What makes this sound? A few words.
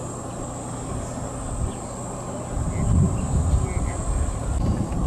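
insects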